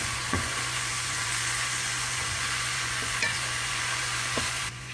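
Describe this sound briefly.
Chopped purple cabbage sizzling in hot coconut oil in a sauté pan while being stirred with a wooden spatula, with a steady hiss and occasional scrapes.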